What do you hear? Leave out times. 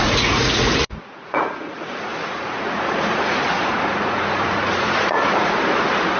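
Liquid pouring through a stainless steel funnel into a glass bottle, with light clinks of metal and glass. The sound cuts off suddenly and gives way to a quieter stretch with a few sharp clicks.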